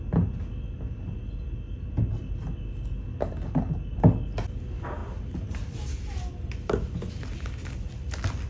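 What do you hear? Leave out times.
Plastic bags and packaging crinkling while jars and a plastic container knock against each other as they are set into woven baskets.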